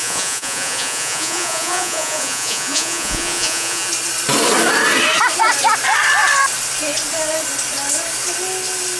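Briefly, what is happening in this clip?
A shower running steadily behind the curtain.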